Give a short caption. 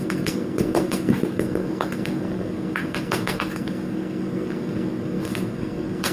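Sharp plastic clicks and clacks from a toy telescoping police baton being handled, its segments knocking together.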